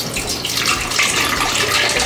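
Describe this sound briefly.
Coconut water poured from a plastic bottle into an empty plastic blender jar, a steady stream splashing as the jar fills.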